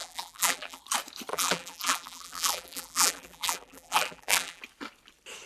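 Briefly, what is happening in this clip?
Close-miked eating: crisp, crunchy bites of fried shrimp and crab in shell, with wet chewing, in rapid runs of crunches broken by a few short pauses.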